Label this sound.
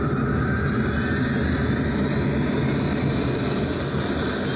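jet engine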